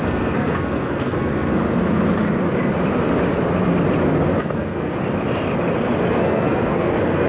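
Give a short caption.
Diesel semi-truck engines idling in a steady rumble.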